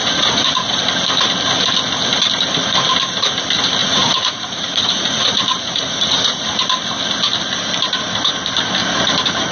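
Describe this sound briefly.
Stone flour mill (chakki) running and grinding grain into flour, driven by an old black diesel engine: a steady mechanical running sound with a dense, uneven rattle of clicks.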